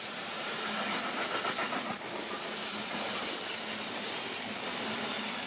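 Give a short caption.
Intermodal freight train of pocket wagons carrying lorry trailers rolling past at close range with a steady rumble and clatter of wheels on rail.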